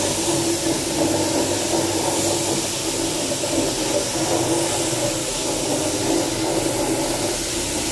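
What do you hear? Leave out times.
Single-disc rotary floor polishing machine running steadily, its pad spinning on a wet polished concrete floor: a constant hiss with a mid-pitched motor hum underneath.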